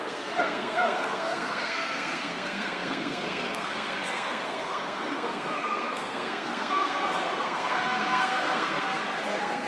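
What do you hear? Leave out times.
Crowd chatter: many voices talking at once, none standing out, as a steady background hubbub.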